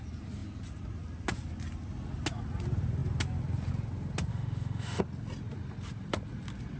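Cleaver chopping into the husk of a young green coconut: about six sharp chops, roughly one a second, over a steady rumble of street traffic.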